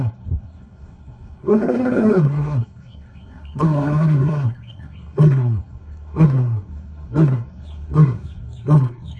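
Male lion roaring: three long, deep roars that fall in pitch, then a run of short grunting calls about one a second, each shorter than the last.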